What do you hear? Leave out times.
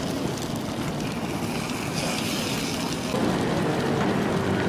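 Batter sizzling in a hot cast-iron gukhwappang (chrysanthemum bread) mold, in stretches of hiss, with a few sharp clicks of a metal pick against the iron as the buns are turned. A steady street noise runs underneath.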